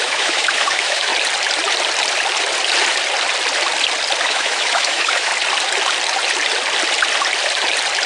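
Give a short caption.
Water pouring off a roof into a pond: a steady splashing rush of the falling stream hitting the water, with scattered sharper drip splashes.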